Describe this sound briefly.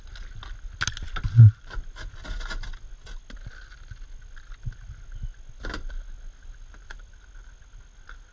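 Kayak being paddled.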